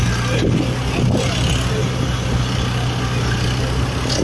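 Diesel tractor engine running steadily as it hauls a loaded tipper trailer over rough ground, heard at a distance as a low hum. Three short low thumps come through, about a second in, just after, and near the end.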